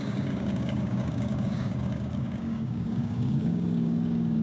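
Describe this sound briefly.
Mud truck's engine run at high revs and revved up again and again as its big tyres churn and spin in deep mud, the truck bogging down.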